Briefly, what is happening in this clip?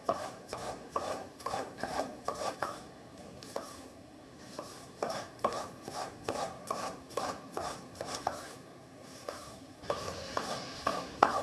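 Kitchen knife chopping a tomato on a wooden cutting board.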